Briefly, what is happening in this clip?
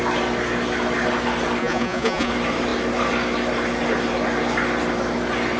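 Large aquarium's filtration running: water splashing and trickling steadily into the tank over the even hum of the pump.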